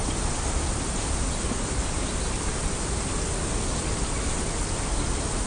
Le Cluzel Bas, Saint-Bonnet-le-Chastel, France - LE CLUZEL AU MATIN NATURE BIRDS
A quiet morning in le Cluzel, Auvergne, in august. MIX pre 6 ii HMBO 603 stereo cardioid
Auvergne-Rhône-Alpes, France métropolitaine, France, 15 August 2021, 08:37